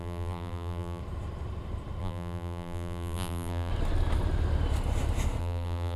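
Motorcycle riding slowly, its engine running with a steady low rumble under wind and road noise, a little louder from about three and a half seconds in. A few light clicks and jingles sound over it.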